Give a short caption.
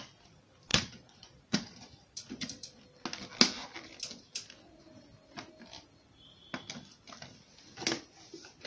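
Irregular plastic clicks, taps and knocks as the parts of a vacuum cleaner are handled and fitted together, sometimes in quick runs.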